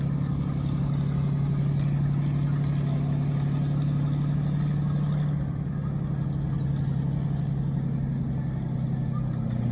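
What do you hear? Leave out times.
Heavy tracked armoured vehicle's engine running under load as the tank drives off, a deep steady drone.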